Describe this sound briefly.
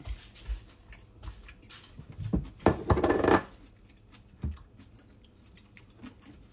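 A man slurping and chewing a mouthful of hot chow mein noodles, with chopsticks clicking against a glass bowl. Between bites come several short, falling hums.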